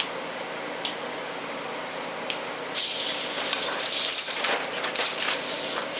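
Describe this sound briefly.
Backing being peeled off a strip of adhesive tape.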